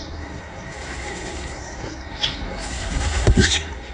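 Small aviary birds' wings fluttering, with one sharp thump about three and a half seconds in.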